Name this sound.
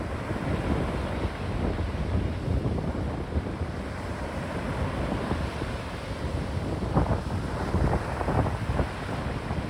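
wind and waves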